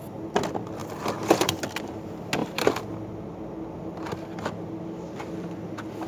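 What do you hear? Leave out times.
Supermarket background: a steady low hum with scattered clicks, knocks and light clatter.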